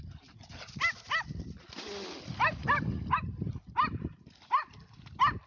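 A dog barking repeatedly, about eight short barks spaced irregularly, over low background noise.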